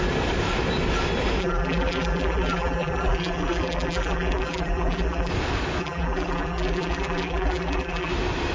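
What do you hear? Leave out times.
Train cars rolling through a sharp curve: wheels clicking at an even pace over the rail and flanges squealing in thin high tones, the whole sound fading slowly as the train draws away.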